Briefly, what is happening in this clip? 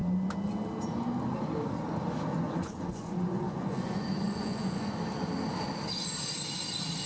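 Ganz tram under way, heard from inside the car: a low motor whine rises in pitch as it picks up speed.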